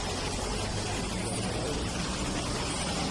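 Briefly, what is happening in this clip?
Vehicle engine running with a steady low hum, heard from inside the vehicle, under an even hiss.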